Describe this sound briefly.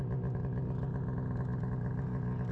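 Polaris Khaos RMK 9R snowmobile's two-stroke twin being revved in repeated throttle blips, its pitch rising and falling.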